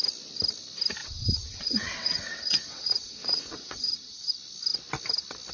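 Outdoor insect chorus chirping steadily: a constant high hum with a pulse about three times a second. Over it come scattered clicks and rustles of items being handled, with a dull thump about one and a half seconds in.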